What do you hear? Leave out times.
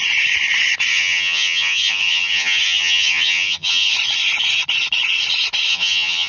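White-throated kingfisher nestlings begging: a steady, high rasping hiss of calls that keeps on without a break.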